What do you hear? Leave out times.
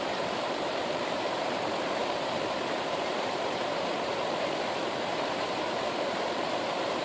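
Steady rushing of a mountain river's flowing water, an even noise that holds at the same level throughout.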